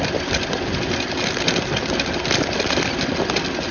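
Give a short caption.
Golf cart running steadily as it drives over grass, with a few short louder knocks along the way.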